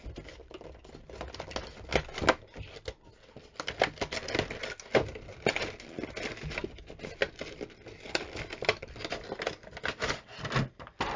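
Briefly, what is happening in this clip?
Action-figure packaging being opened by hand: cardboard boxes and clear plastic blister trays sliding, crinkling and clicking.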